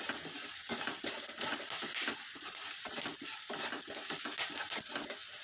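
Wooden spatula scraping and stirring spice masala around a nonstick kadhai in a quick, irregular series of strokes, over a steady hiss of the masala frying in oil on low flame.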